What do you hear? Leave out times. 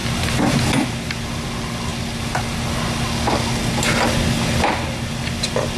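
Scattered metallic clicks and knocks of a wrench working the nut on an inboard boat engine's rear motor mount, over a steady low hum.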